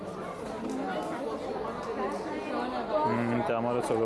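Market shoppers' chatter: many voices talking at once, with no single voice clear. One nearer, low-pitched voice rises above the rest near the end.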